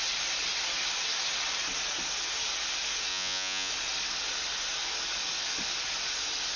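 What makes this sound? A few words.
frying food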